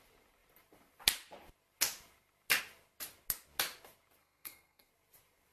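A series of sharp hand slaps, about eight, irregularly spaced, each dying away quickly.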